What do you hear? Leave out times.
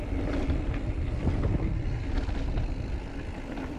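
Mountain bike running down a dirt trail: tyre rumble and wind noise with the bike rattling.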